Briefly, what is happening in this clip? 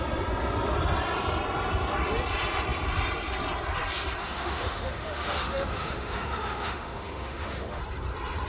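Radio-controlled model airplane making a fast pass overhead.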